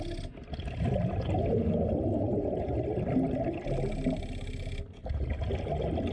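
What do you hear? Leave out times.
Scuba divers breathing underwater through regulators: a continuous rumble of exhaled bubbles.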